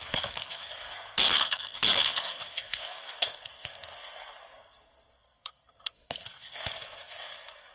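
Over-and-under shotgun firing two shots in quick succession, about 0.7 s apart, a skeet double; each shot is followed by a long echo. A few sharp clicks follow later, as the gun is broken open.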